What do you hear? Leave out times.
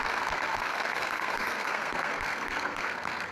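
Audience applauding.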